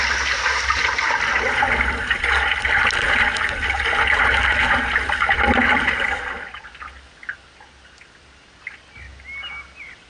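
Water rushing and splashing past the nose of a stand-up paddleboard, with wind buffeting the board-mounted microphone; a louder splash comes just after five seconds in. About six seconds in it drops to quiet lapping and small drips.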